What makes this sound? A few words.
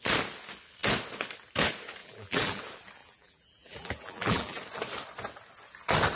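knocks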